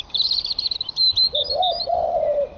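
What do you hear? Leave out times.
Birds calling.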